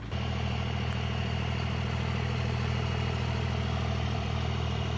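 Engine idling steadily with an even low hum, cutting in abruptly just after the start.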